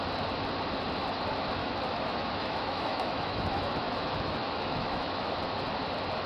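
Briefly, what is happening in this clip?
Loud, steady machinery din on a drilling rig floor while pipe is tripped out of the hole, with no single knock or clank standing out.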